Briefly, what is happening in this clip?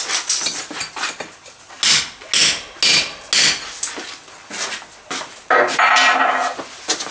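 Hand hammer striking a steel chisel against concrete blocks and mortar, breaking out a block wall by hand.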